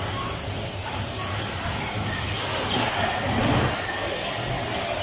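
Electric bumper cars running around the arena: a steady low hum and rumble with hiss that swells briefly a little past the middle.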